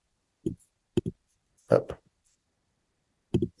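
A few short, sharp clicks separated by dead-silent gaps, with a brief 'oh' about two seconds in; speech resumes near the end.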